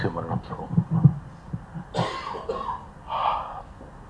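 A man speaking a few halting words into a handheld microphone, followed by two short breathy noises, one about two seconds in and one near three and a half seconds.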